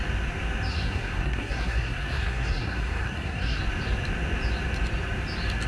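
Steady low outdoor rumble with a short, high chirp repeating roughly once a second.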